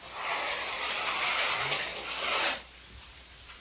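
Chalk scraping on a chalkboard as one long continuous stroke draws a large oval: a steady scratchy hiss lasting about two and a half seconds that stops abruptly.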